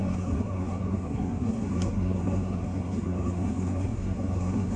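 KiHa 120 diesel railcar under way, heard from inside the car: a steady low engine drone over the rumble of wheels on rail, with a few faint clicks.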